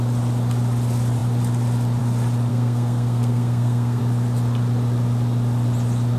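Steady low electrical hum with a faint hiss, even throughout; no distinct screwdriver or handling sounds stand out.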